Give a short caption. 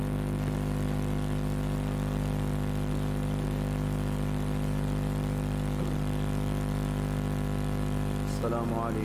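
A steady, loud, low droning hum, even and unbroken.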